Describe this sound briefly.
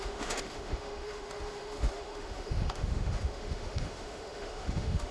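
An electric-assist bike motor whines steadily at one pitch while the bike rolls over a gravel track, with tyre noise throughout.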